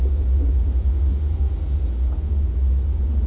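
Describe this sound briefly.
A steady low rumbling hum.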